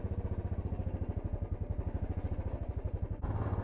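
Royal Enfield Bullet's single-cylinder engine running at low revs with an even, rapid thudding beat. About three and a half seconds in, the sound changes abruptly to a steadier run.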